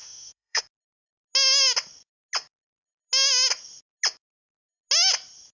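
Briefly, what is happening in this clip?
Squeaky rubber dumbbell dog toy squeezed over and over.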